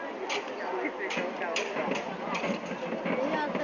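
Crowd chatter with half a dozen sharp, irregular clacks of sword blades striking one another in a duel.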